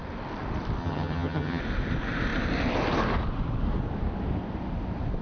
Sound effects > Vehicles
Outdoor recording of a passing car on Malminkaari Road in Helsinki. Captured with a OnePlus 8 Pro using the built‑in microphone.